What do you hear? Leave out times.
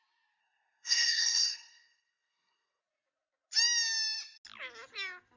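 A young goat screaming.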